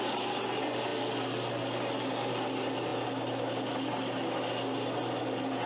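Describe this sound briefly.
Small foundry sand muller running: its electric motor drive hums steadily while the muller wheel and plows churn and scrape molding sand around the steel tub.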